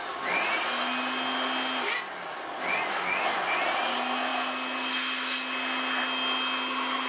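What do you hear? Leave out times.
Handheld electric air blower blowing dust out of an opened laser toner cartridge. It is switched on in short bursts a couple of times, each with a rising whine as the motor spins up.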